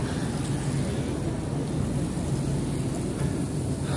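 Steady low rumble of outdoor background noise with a faint, even hum underneath; no single event stands out.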